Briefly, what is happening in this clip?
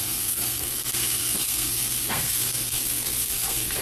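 Wooden spatula stirring banana flower stir-fry in a frying pan over a steady sizzle.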